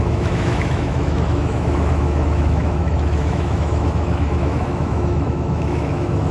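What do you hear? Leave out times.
A boat engine running steadily, a low rumble with a constant hum, under wind buffeting the microphone.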